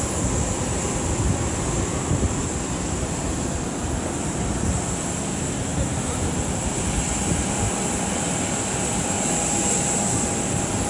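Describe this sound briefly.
Steady jet-aircraft whine and rumble on an airport apron, a constant high whine over a rough low rumble, with wind buffeting the microphone.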